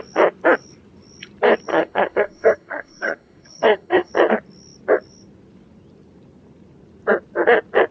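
Roseate spoonbill giving short grunting calls in quick runs, about three or four a second, then a pause of about two seconds before a last run of three near the end.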